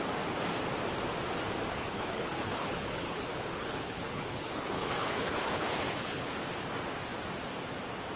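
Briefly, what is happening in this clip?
Heavy storm surf from 20-foot seas.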